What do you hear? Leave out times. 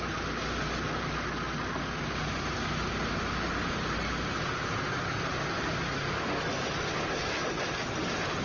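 Wulai tourist trolley cars running along their narrow-gauge track, the steady noise of small wheels on the rails heard from aboard a moving car.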